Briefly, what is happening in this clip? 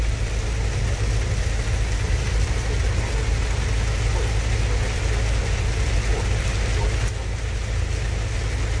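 Car cabin noise while driving through heavy rain: a steady low rumble of engine and tyres on the wet road, with rain hitting the windshield and roof.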